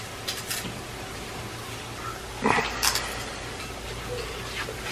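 A few quiet, crisp crunches of Pringles potato crisps being bitten and chewed, with a brief low voice sound about two seconds in.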